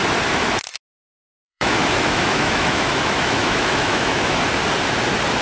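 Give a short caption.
Water pouring over a concrete lake spillway and rushing through the channel below: a steady rush of falling water.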